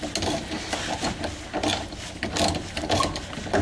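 Hand ratchet wrench clicking in uneven strokes as it works the 14 mm bolt off the rear sway bar end link, with a couple of sharper metal clicks near the end.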